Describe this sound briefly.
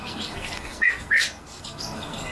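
Many birds chirping and twittering without pause over a steady low hum.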